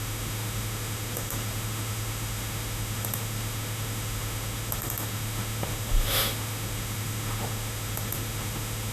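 A few scattered computer mouse clicks, some in quick pairs or threes, over a steady low electrical hum, with one brief soft noise about six seconds in.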